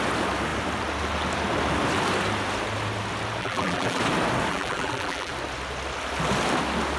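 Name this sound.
sea waves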